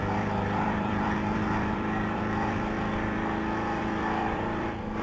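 Ford Transit van's engine running at steady revs, a continuous drone that dips slightly near the end.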